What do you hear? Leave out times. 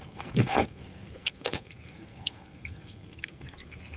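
Handling of a fishing handline in a small outrigger boat: scattered faint clicks and taps.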